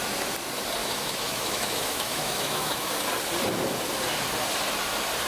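Steady hissing noise of a brewery keg line: machinery and air running without a break.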